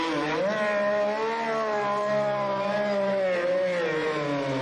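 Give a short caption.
Honda-powered Dallara IndyCar's 2.2-litre twin-turbo V6 held at high revs, its pitch swinging up and down as the spinning rear tyres drive the car round in smoking donuts.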